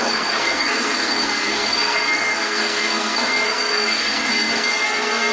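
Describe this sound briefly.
Oreck XL upright vacuum cleaner running steadily over carpet, a high whine over the motor's hum.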